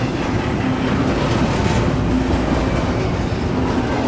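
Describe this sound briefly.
Intermodal container freight train rolling past: a steady loud rumble of steel wheels on rail, with recurring clicks as the wheels cross rail joints.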